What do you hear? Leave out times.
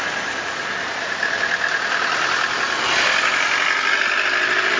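Dense rush-hour road traffic: many car, bus and truck engines running and idling in queued traffic.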